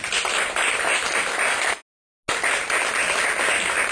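Audience applauding, a dense patter of many hands clapping. It cuts out suddenly about halfway through, a gap of about half a second in the recording, then carries on.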